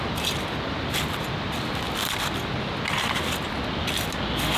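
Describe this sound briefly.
A small metal tool scraping and poking through spent charcoal and ash on aluminium foil: irregular clicks, scrapes and rattles of charcoal lumps.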